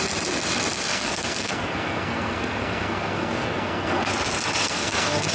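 Stick (arc) welding: the electrode crackling and hissing as it burns against the steel frame, in two runs, one ending about a second in and the next starting about four seconds in.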